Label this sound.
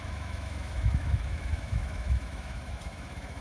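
motorcycle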